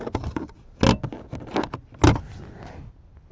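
A hand handling and knocking on the car's interior plastic trim around the rear console sockets. There are two sharp knocks about a second apart, with lighter clicks and rustling between them.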